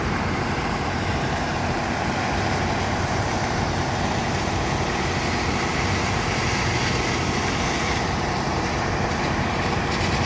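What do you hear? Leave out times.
Fire engines' diesel engines running steadily, working their pumps, a constant low hum.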